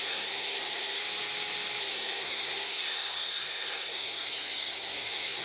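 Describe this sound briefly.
Large radial arm saw motor starting up.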